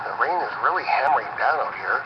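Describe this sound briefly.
A man's voice played back through a phone's small speaker, thin and narrow-sounding, over a steady hiss. It starts suddenly.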